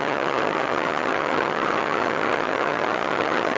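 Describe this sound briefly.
Steady rushing of water, an even, unbroken noise at a constant level.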